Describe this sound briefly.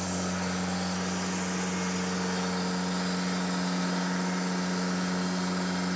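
Portable bandsaw mill running on its 49 hp Yanmar engine while the band blade cuts through a squared pine cant.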